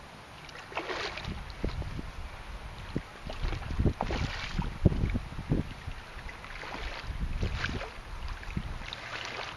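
Water splashing in short bursts as a large rainbow trout thrashes at the surface of a shallow stream, over a steady low rumble of wind on the microphone.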